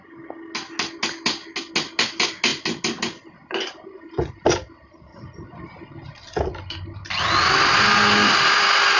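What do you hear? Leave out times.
Scattered sharp knocks and taps of metal work.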